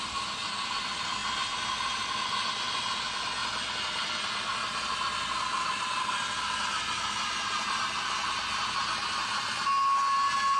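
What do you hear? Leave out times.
Toy train running around a track on a Christmas tree: a steady whirring hiss from its small motor and wheels.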